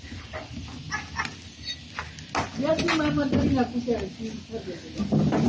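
A wood fire crackling in a brick oven, with scattered sharp pops; the loudest comes about two seconds in. Low voices talk in the background in the second half.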